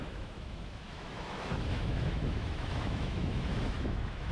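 Ocean surf washing in, with wind buffeting the microphone; the low wind rumble grows stronger a couple of seconds in.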